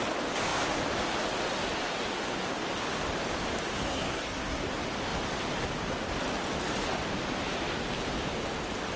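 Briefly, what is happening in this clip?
Steady rush of breaking waves and surf in rough seas, with wind on the microphone.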